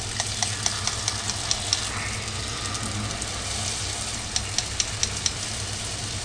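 Zeppole batter balls deep-frying in a pot of vegetable oil at about 350 °F: a steady sizzle with frequent small pops and crackles, over a low steady hum.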